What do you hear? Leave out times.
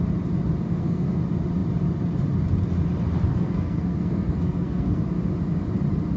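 Muni Metro J Church light-rail car running, heard from inside the car: a steady rumble with a low hum that holds even throughout.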